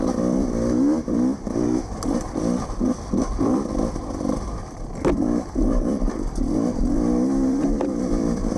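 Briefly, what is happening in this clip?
Dirt bike engine revving up and down constantly as the bike is ridden hard off-road.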